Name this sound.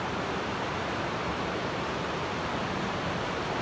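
river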